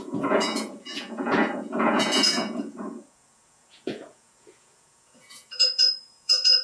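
Steel weight plates clinking against each other a few times, each knock leaving a short metallic ring, near the end. A single click comes a little before them.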